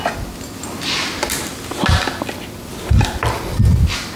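A few knocks and taps on a wooden cutting board as garlic cloves are handled and a chef's knife is picked up: a light click, then a sharp knock about two seconds in, then two dull low thuds a second apart.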